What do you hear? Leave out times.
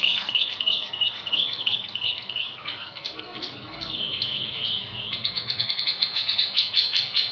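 Caged bulbul singing: quick warbling phrases, one after another with short gaps between them.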